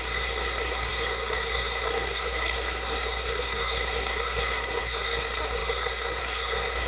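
HVAC vacuum pump running steadily as it pulls a deep vacuum on a sealed jar of water, deep enough that the water boils off and starts to freeze.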